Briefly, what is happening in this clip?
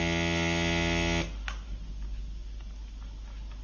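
Small air compressor of an Aerocolor marker airbrush set running with a loud, steady buzz while spraying brown marker ink.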